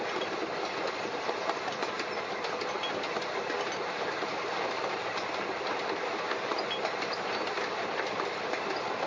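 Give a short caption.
Steady running noise of the 1883 Hunslet steam locomotive Lilian and its tender on the move, heard from the footplate: wheels running on the rails with light scattered clicks and rattles.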